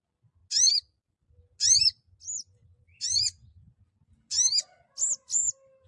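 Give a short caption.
Male olive-backed sunbird chirping.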